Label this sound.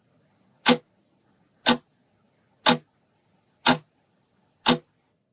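clock tick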